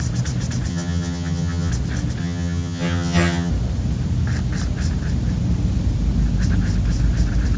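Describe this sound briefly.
Tip of a fine-point Sharpie marker rubbing across paper in many short strokes as small swirls are drawn.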